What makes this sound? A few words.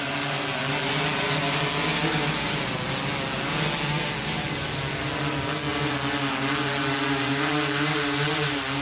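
drone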